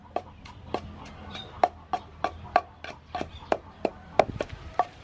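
Wooden pestle pounding chili paste in a wooden mortar: a steady run of sharp knocks, about three a second.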